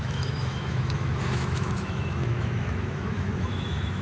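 Steady low rumble of road traffic, with a few light clicks about one and a half seconds in.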